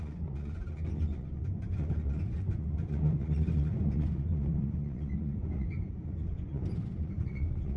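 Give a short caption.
Cabin noise of an electric limited express train running at speed: a steady low rumble from wheels and rails, with scattered clacks and knocks.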